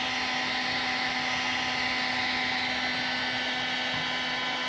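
Electric heat gun running steadily, its fan motor blowing hot air onto a thermoplastic heat-shrink hose clamp to shrink it down onto a coolant hose.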